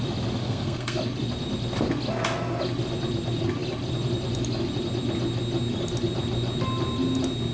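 Steady low electrical hum with scattered faint clicks, and near the end a couple of short faint steady tones.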